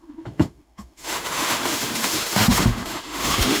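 After a second of near quiet with a couple of light clicks, rustling and handling noise on a phone's microphone as the phone is dropped, with a loud thump about two-thirds of the way through.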